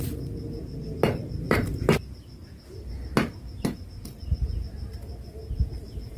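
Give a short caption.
A curved iron blade striking a hard earthen floor as small eels are chopped on it.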